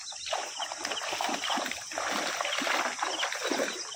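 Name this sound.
water splashing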